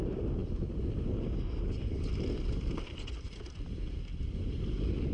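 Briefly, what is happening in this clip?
Downhill mountain bike descending at speed: a steady heavy rumble of wind buffeting the microphone and tyres rolling over wooden boardwalk and loose dirt, with scattered clicks and rattles from the bike over bumps.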